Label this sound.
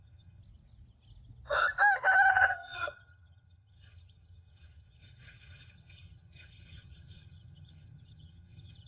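rooster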